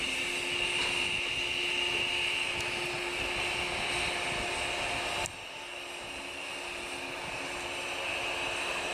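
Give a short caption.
Shinano Railway 115-series electric train giving a loud, steady mechanical whine and hum made of several held tones.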